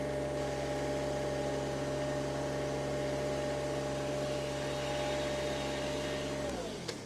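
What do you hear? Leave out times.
Diesel engine of a Toro Greensmaster 3250-D ride-on triplex reel mower running at a steady working speed as it drives across the lawn.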